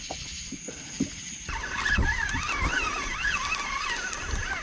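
Night insects chirring steadily on one high note. A single thump comes about two seconds in, followed by a wavering high whine lasting about three seconds.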